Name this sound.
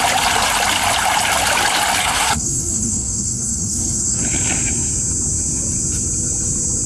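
water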